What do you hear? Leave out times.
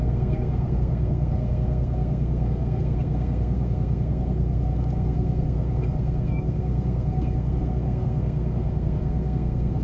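Semi truck's diesel engine droning steadily with tyre and road noise at highway cruising speed, heard inside the cab.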